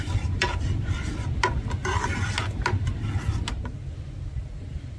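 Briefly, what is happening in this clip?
A metal spoon stirring and scraping in a cooking pot, with about six sharp clinks against its side spread through the stretch. A low steady rumble runs underneath.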